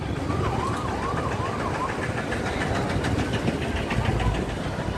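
A warbling siren rising and falling quickly, about three sweeps a second, for over a second near the start, over the steady rumble of street traffic and engines.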